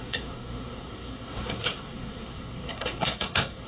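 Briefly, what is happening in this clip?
A run of sharp clicks and light knocks from equipment being handled on a workbench as the soldering station and multimeter are switched off.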